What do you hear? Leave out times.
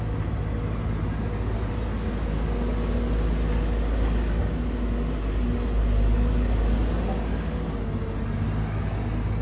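Sumitomo SH210-6 hydraulic excavator's diesel engine running steadily under working load with a steady whine over it.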